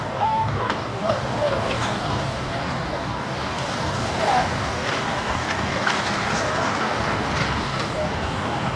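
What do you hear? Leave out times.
Car park ambience: a steady low rumble of traffic and wind, with faint, unintelligible voices in the distance.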